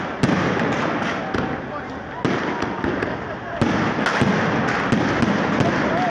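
Aerial firework shells bursting: a run of sharp, irregular bangs, the loudest about half a second in and coming closer together after about four seconds, over a steady background of crowd chatter.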